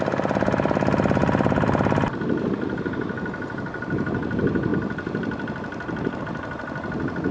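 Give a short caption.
Kubota ZT155 two-wheel walking tractor's single-cylinder diesel engine chugging under load as its cage wheels work through a muddy paddy field.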